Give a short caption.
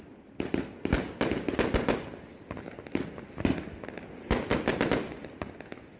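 Fireworks going off without a break: dense strings of sharp cracks and pops.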